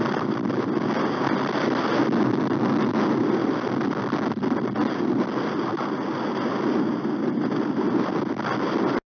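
Strong wind blowing across the eagle-nest camera's microphone, a loud, steady rushing noise. It cuts off suddenly near the end.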